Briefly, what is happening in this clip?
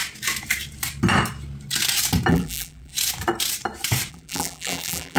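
Kitchen handling sounds of a ceramic plate and a kitchen knife.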